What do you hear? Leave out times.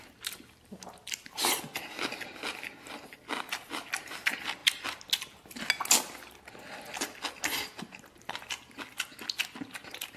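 Close-miked wet chewing and mouth smacking of braised pork large intestine and rice, with frequent short clicks and slurps and brief pauses between bites.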